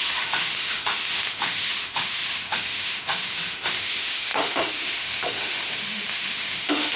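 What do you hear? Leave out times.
Fried idli pieces sizzling in a frying pan with an onion, capsicum and sauce mixture while a spatula stirs and tosses them. Short scrapes and knocks of the spatula against the pan come at irregular intervals over the steady sizzle.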